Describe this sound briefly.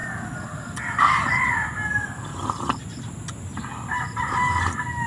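A rooster crowing.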